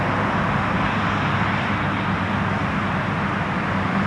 Cars going away from the parking, other cars and trucks passing by on the road, sunny windy day.
Tech Note : Sony PCM-D100 internal microphones, XY position.
Wallonie, België / Belgique / Belgien, 7 March 2022